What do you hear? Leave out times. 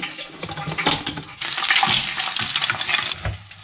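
Kitchen handling noises: bread slices slid into a two-slice pop-up toaster, with scattered clicks, knocks and rustles.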